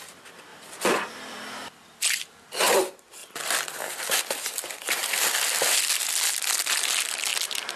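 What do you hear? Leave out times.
Clear plastic packaging bag crinkling and rustling as it is handled and opened, with several sharper, louder crackles.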